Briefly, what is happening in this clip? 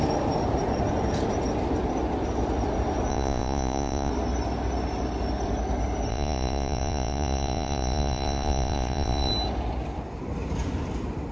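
Class 33 diesel-electric locomotive and its train passing close, the engine running under a high, steady wheel squeal.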